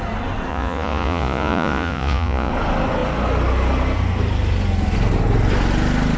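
A motor vehicle's engine running close by, growing louder over several seconds.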